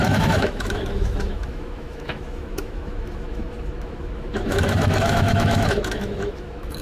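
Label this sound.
sewing machine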